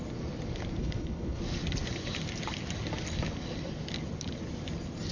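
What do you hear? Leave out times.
Popper lure being twitched across a calm pond surface, making faint small splashes among a few light ticks.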